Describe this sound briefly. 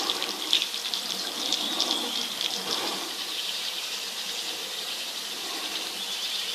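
Small wild birds bathing in a shallow woodland puddle: irregular splashing and water sounds over a steady background of insects and bird chatter.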